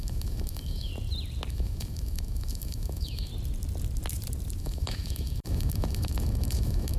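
Ambience track of a daytime forest bonfire: crackling pops from the fire over a low steady rumble, with a few short falling bird chirps in the first half. The track cuts out for a split second about two-thirds of the way through, then resumes.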